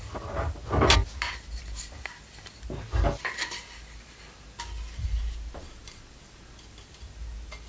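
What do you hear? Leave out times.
Wooden buck saw frame and metal saw blade being handled and fitted together on a wooden tabletop.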